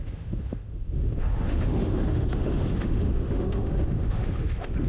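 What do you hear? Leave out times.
Wind buffeting the microphone.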